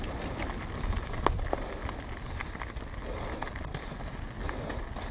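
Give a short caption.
Mountain bike rolling downhill on a rough surface: a steady crackle of tyres on grit.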